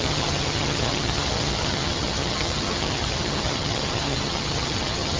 Сергиев Посад, Московская обл., Россия - Wind noise in the trees
Wind noise in the trees. The wind gets stronger, weakens and then gets stronger again. Sometimes you can hear the creak of trees and birds and the noise of traffic in the distance.
Recorded with Zoom H2n, surround 2ch mode
Центральный федеральный округ, Россия, 30 May 2021